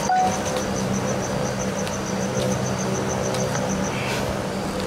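An insect chirping in a fast, even, high-pitched pulse, about seven pulses a second, which stops about four seconds in. A few faint light taps sound in the background.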